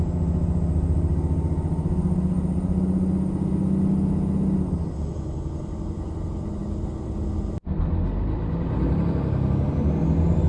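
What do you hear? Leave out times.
Mercedes-Benz Citaro city bus's diesel engine heard from inside the bus, a loud low drone that rises and falls in pitch as it runs.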